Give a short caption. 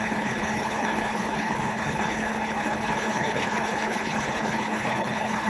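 Metal lathe running steadily while it machines a 316 stainless steel part, a constant motor and gearbox hum with the cutting going on underneath.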